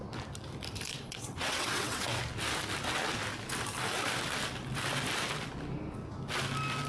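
Plastic courier mailer bags and wrapping crinkling and rustling as they are handled and unwrapped, in a series of irregular bursts.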